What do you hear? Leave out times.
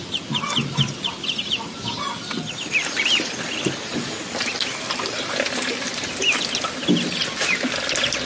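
A brood of ducklings peeping, many short high calls overlapping in quick succession.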